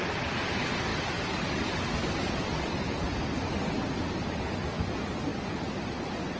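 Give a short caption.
Ocean surf breaking and foaming among dark boulders on a rocky shore.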